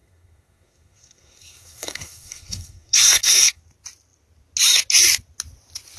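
Cordless electric pruning shears making two cuts on pear shoots, about a second and a half apart. Each cut is a quick double whir of the motor, and faint rustling of branches comes before the first.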